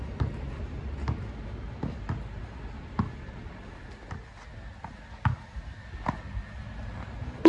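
A basketball dribbled on an outdoor hard court: single sharp bounces roughly once a second. Near the end the shot hits the hoop with a much louder ringing clang.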